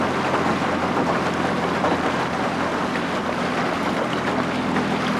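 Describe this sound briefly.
Motorboat engine running at a steady speed, with water rushing past the hull and wind noise on top.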